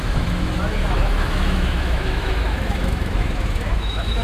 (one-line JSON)
{"title": "bangalor, karnataka, small street crossing", "date": "2011-02-15 15:32:00", "description": "traffic at a small street crossing in the early afternoon\ninternational city scapes - social ambiences, art spaces and topographic field recordings", "latitude": "12.91", "longitude": "77.59", "altitude": "920", "timezone": "Europe/Berlin"}